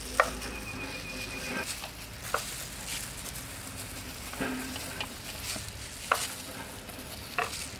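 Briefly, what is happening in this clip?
Kitchen knife slicing peeled mangoes on a plastic cutting board.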